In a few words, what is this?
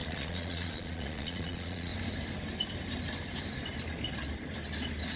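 machinery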